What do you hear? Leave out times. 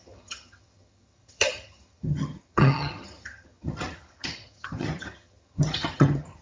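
Close-miked wet mouth sounds of eating.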